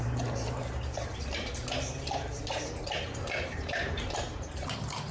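Great Dane lapping water from a stainless steel bowl: a regular run of laps, about two to three a second, clearest from about a second in.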